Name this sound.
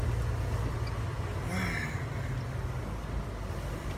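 truck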